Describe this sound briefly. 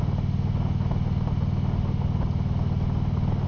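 Harley-Davidson Ultra Limited's V-twin engine running steadily under cruise control at about 35 mph, its pitch unchanging.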